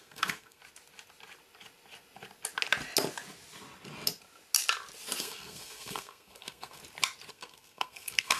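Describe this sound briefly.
Screwdriver prying the plastic bottom shell off a JVC GX-N7S video camera: irregular clicks, snaps and creaks as the plastic clips let go, with handling clatter of the housing.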